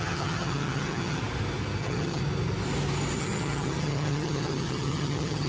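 Steady low rumble of road traffic in the background.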